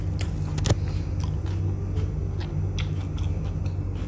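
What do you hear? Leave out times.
Close-up eating sounds: biting and chewing spoonfuls of dahi puri, crisp puris with curd, with scattered short crunches over a steady low hum.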